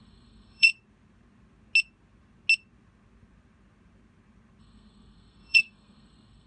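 Geiger counter kit's piezo buzzer giving short, sharp high-pitched beeps, four in all at uneven gaps, each one a count from its Geiger–Müller tube detecting radiation.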